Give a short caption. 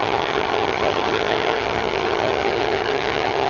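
Osaka Subway Midosuji Line train pulling into an underground platform and slowing, its wheels and motors making a loud, steady rumble with faint thin tones running through it.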